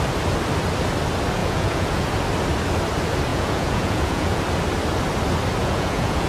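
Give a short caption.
Floodwater discharging from the Three Gorges Dam's spillway outlets: a loud, steady, unbroken rush of water and spray.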